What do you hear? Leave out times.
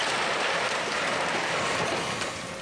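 Old timber-framed house being torn apart by an excavator's demolition grapple: wooden beams cracking and splintering, with clay roof tiles and rubble crashing down in a dense run of cracks and crunches.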